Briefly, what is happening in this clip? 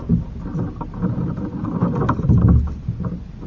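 Irregular knocks, bumps and rustling of a small boat's hull as the angler handles the line, the just-caught bluegill and gear.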